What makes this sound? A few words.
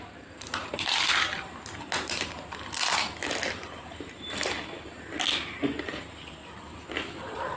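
food crunching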